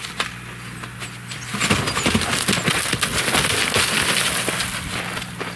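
A horse's hooves stepping and scuffing, a quick run of knocks and scrapes starting about one and a half seconds in and lasting a couple of seconds before easing off.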